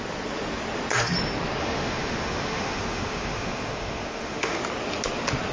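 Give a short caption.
.22 break-barrel spring air rifle firing.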